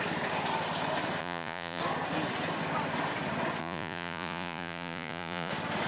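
Busy street ambience: a steady low engine hum of passing traffic under faint background chatter of people.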